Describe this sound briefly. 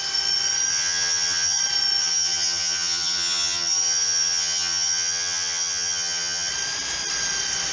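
Electric drill in a magnetic drill base running steadily under load, its bit cutting into a gun safe's steel wall, a high whine with brief dips in pitch where the bit bites harder and the motor slows.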